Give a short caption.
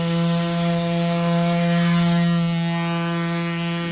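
Small dirt bike engine running close by at high revs.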